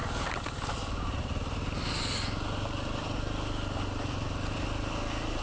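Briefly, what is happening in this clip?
Kawasaki KLX230's single-cylinder engine running steadily while riding a trail.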